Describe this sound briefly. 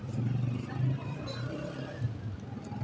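Street noise: a low, uneven rumble of traffic with indistinct voices talking in the background.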